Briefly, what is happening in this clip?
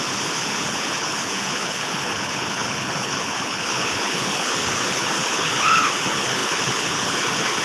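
Small waterfall pouring over rocks into a stream pool.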